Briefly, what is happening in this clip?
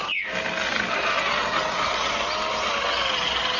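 Truck engine sound running steadily.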